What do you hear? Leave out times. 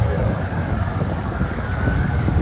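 Car engines running in slow queued traffic, mixed with wind rumbling on the phone's microphone.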